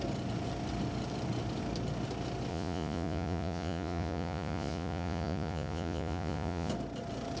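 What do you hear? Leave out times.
Small gasoline engine of a hydraulic log splitter with a conveyor running steadily under work, with a constant whine over the engine hum.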